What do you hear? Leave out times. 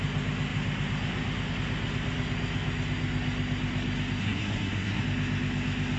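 Steady mechanical hum of a running motor or engine.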